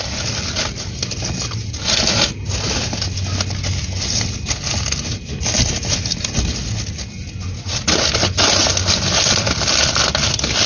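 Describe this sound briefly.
Dry leaves and a burlap sack lining a nest rustling and crinkling as a hand moves among the eggs, on and off with brief pauses.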